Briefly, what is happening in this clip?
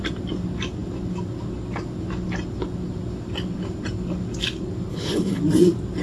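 Close-miked chewing of a mouthful of lettuce-wrapped rice: faint, scattered wet mouth clicks and soft crunches of lettuce leaf over a low steady hum.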